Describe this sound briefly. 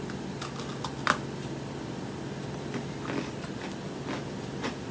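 A person biting into a crunchy Oreo Brookie-O sandwich cookie.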